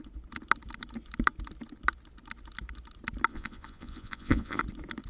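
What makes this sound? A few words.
handling noise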